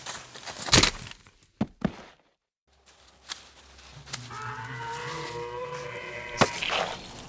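Two sharp thumps, then a low, drawn-out moan from a person playing a zombie, lasting about two seconds, cut off by another thump.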